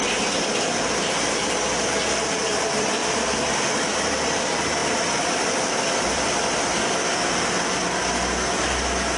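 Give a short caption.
Electric popcorn machine's stirring motor turning the agitator arm in the kettle as the oil heats, a steady running noise with a low hum that swells and fades.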